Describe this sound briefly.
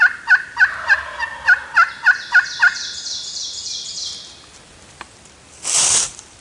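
Wild turkeys calling: several runs of rapid repeated notes.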